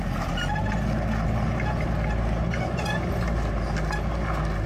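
Toyota Hilux expedition camper's engine running steadily as the truck climbs a steep, rocky dirt track, with scattered small clicks and crackles over it.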